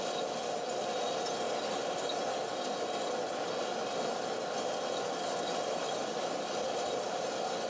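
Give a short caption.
Probat two-barrel sample roaster running: its drums turning with coffee beans tumbling inside, a steady whir with a constant mid-pitched tone. The roast is in its drying stage, with the beans just starting to change colour, before first crack.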